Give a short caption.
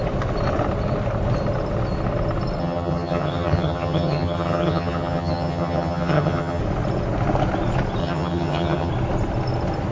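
Golf cart driving along a street.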